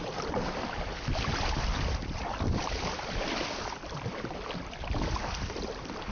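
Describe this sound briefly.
Kayak paddle strokes dipping and splashing in the water.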